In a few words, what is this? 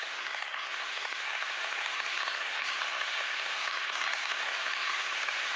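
radio static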